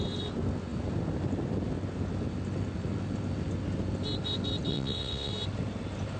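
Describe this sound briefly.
Motorcycle engine running steadily at road speed, with wind rushing over the microphone. A horn beeps several times over it.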